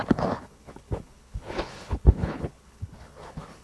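Fingers tapping and pressing on kinetic sand packed into a wooden box: irregular soft, low thumps with a short crumbly rustle of sand, the loudest thump a little past halfway.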